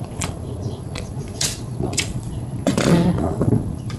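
Screwdriver and outdoor light fixture clicking as the fixture's mounting screws are taken out: a few separate clicks, and a louder clack about three seconds in as the fixture comes loose.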